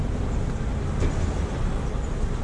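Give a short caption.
Heavy livestock truck's diesel engine running steadily, a continuous low rumble.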